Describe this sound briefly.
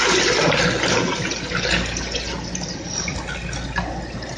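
Chicken broth pouring in a stream into a stainless steel pot of fried masala, splashing and gurgling.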